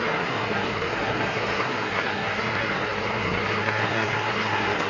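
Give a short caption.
Heavy tractor truck's diesel engine running steadily at low speed as the truck slowly manoeuvres with its lowboy trailer.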